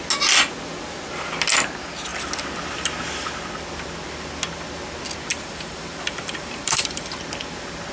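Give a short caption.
Small clicks and taps of a metal pick and tweezers against a smartphone's opened frame and internal parts, irregular and scattered.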